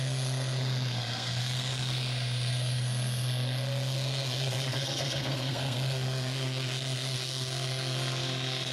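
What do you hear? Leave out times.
Diesel engine of a pulling tractor running flat out under heavy load as it drags a weight sled, a steady drone for most of the pull.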